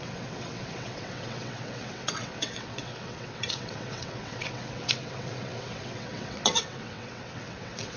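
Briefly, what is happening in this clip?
Metal fork clinking and scraping against a ceramic plate while eating.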